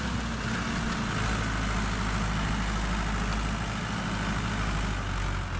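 Mahindra 575 tractor's diesel engine running steadily under load while pulling a heavily loaded trailer over rough ground.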